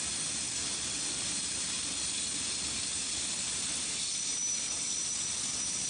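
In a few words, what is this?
freight train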